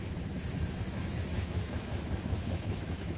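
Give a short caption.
Freight cars of a passing train rolling by: a steady rumble of steel wheels on the rails with a clickety-clack over the rail joints.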